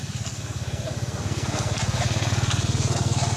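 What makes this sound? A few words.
engine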